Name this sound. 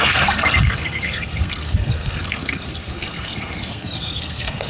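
water splash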